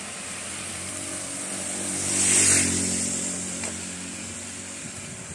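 A motor vehicle passing close by on wet asphalt. The engine hum swells and fades, dropping slightly in pitch as it goes by, with tyre hiss on the wet road loudest just under three seconds in.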